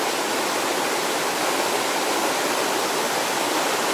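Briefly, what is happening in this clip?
Rocky stream cascading over boulders in white water: a steady, unbroken rush.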